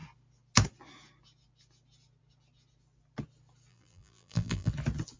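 Computer keyboard keystrokes: a single sharp keypress about a second in, another at about three and a half seconds, then a quick run of typing near the end. A faint steady low hum sits underneath.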